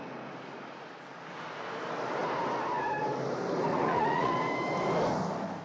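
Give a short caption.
An ambulance van speeds closer with its engine running hard, growing steadily louder.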